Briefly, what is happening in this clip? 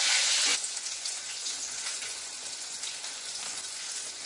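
Katla fish pieces frying in hot mustard oil in a kadai: a loud sizzle that starts suddenly as the fish goes into the oil.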